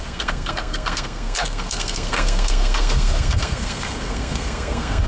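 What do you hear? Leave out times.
Irregular light metallic clinks and rattles of hand tools and bolts being worked while a mudboat outboard motor is bolted together.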